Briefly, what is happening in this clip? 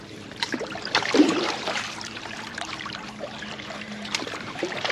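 Kayak paddle strokes.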